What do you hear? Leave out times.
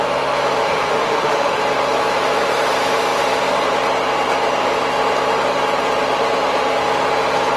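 Kubota 75 hp tractor's diesel engine running steadily under way, heard from inside the closed cab as an even, unchanging hum.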